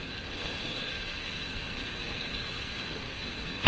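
Steady background hiss with a faint, thin high-pitched whine. Near the end comes a short crackle of paper being handled as the swing tag is opened.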